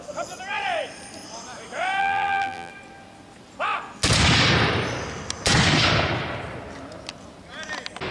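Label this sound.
musket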